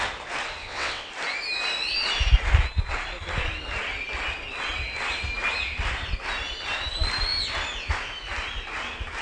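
Audience clapping steadily in rhythm, with high wavering cries rising and falling above the clapping. There are low thumps from about two and a half seconds in.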